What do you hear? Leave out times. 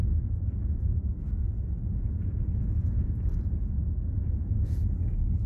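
Steady low rumble of a car driving on an unpaved dirt road, heard from inside the cabin: tyre and road noise.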